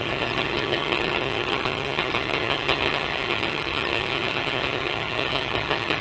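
JNR DE10 diesel locomotive's V12 engine running as it hauls a Maya 34 track inspection car along the line, with a few wheel clicks over the rails.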